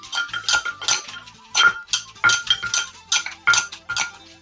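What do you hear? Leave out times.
Wooden pestle pounding pickled bamboo shoots and fish in an earthenware mortar, with a metal spoon turning the mix.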